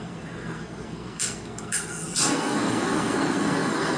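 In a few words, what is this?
kitchen torch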